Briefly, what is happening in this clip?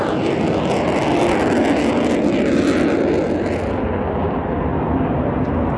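Mitsubishi F-2 fighters' F110 turbofan jet engines heard as the jets fly low past, a loud continuous jet noise.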